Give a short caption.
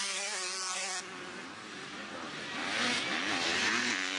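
Motocross dirt bikes running on a track, engines revving up and down as the riders accelerate, shift and jump, with the pitch rising and falling again and again. The sound changes abruptly a few times.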